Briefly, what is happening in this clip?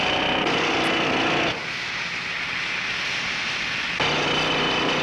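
Pneumatic drill hammering into concrete, a dense steady clatter.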